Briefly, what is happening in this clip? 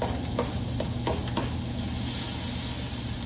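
Food frying in oil in a pan.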